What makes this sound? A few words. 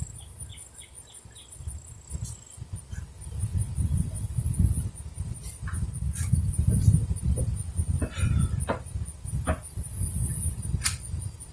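microphone rumble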